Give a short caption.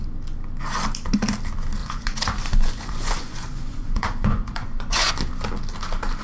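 Retail foil packs of hockey trading cards being torn open, their wrappers ripping and crinkling in a string of irregular crackles.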